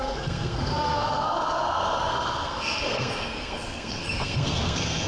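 Ball game in a sports hall: a ball bouncing on the court floor amid voices calling out, with a sharp thump about four and a half seconds in.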